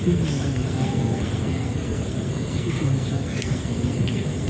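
Indistinct, murmured voices talking at a distance, with a few short high chirps from birds over outdoor background noise.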